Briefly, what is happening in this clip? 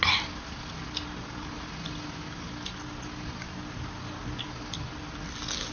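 Mouth sounds of eating and drinking.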